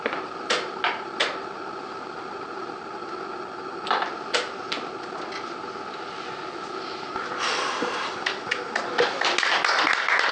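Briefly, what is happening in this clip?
A few sharp clicks of chess pieces set down and a chess clock pressed in the last moves of a game.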